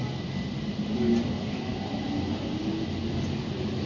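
Stockholm metro train standing at a platform, heard from inside the carriage: a steady low hum and rumble with a few faint passing tones.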